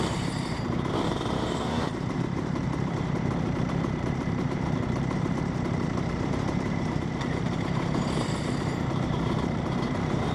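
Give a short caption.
Racing kart engine idling at close range.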